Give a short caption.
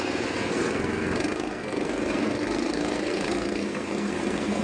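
Small 6.5 hp clone engine, a single-cylinder pull-start four-stroke, driving a homemade tracked sled. It runs steadily under load as the sled moves along the snow.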